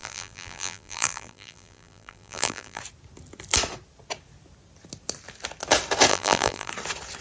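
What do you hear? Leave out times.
Small cardboard shipping box being handled and worked open by hand.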